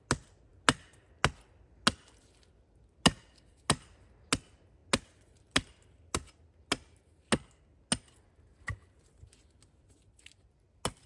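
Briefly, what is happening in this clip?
Wood being chopped with a bladed tool.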